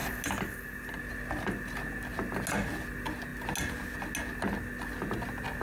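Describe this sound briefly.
Metal spoon stirring sugar in a stainless steel saucepan as it melts into caramel.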